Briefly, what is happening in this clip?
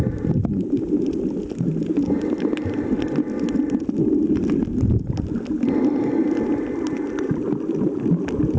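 Muffled underwater noise picked up by a camera held below the surface: a steady low rush of water with many irregular knocks and clicks as the camera moves. A faint higher whine comes and goes several times.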